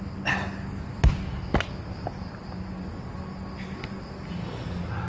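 A 50 lb dumbbell dropped onto rubber floor tiles: one heavy thud about a second in, then a smaller bounce half a second later.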